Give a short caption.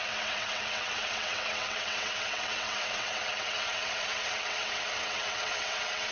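Small battery-powered motor of a flapper paddle boat running fast and steadily, spinning its magnet drive so the plastic tail vibrates with an even mechanical buzz. The boat is vibrating, but not enough to drive it along well.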